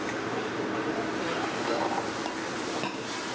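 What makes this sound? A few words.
blender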